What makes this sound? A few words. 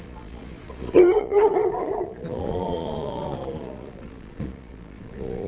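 dog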